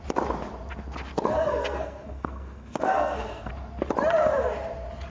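A tennis rally: a ball struck back and forth by rackets, five sharp hits about a second and a half apart. Most hits carry a short grunt from the player that falls in pitch.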